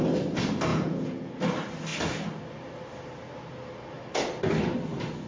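Mastercraft metal wall cabinet knocking and clanking against its metal wall-mounting bars as it is lifted and hooked into place: a string of hollow knocks with a short ring, the loudest at the start and a pair about four seconds in.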